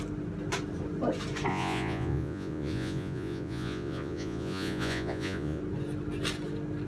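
Crumpled paper crinkling and rustling as it is handled, in scattered short crackles, over a steady low hum.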